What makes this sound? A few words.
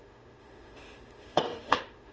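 metal tools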